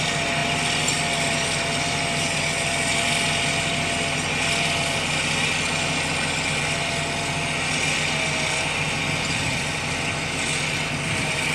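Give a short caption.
Motor grader's diesel engine running steadily under load.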